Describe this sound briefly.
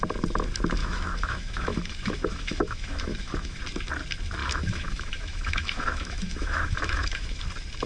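Underwater sound picked up through a camera's waterproof housing.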